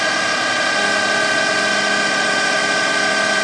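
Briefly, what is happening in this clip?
CNC metal lathe running at full spindle speed just after spinning up, a loud steady whine made of several tones, while the tool turns down brass stock.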